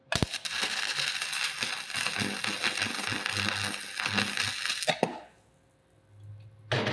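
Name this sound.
welding arc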